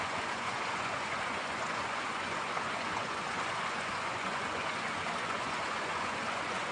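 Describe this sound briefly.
A small cascade of clear stream water pouring steadily over stones into a shallow pool, a constant splashing rush that does not change.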